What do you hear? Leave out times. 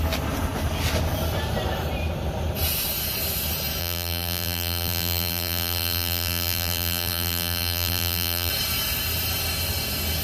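Loud steady hiss of a trigger-gun wand blasting into a torch-heated two-stroke motorized-bike exhaust pipe to clear the burnt carbon.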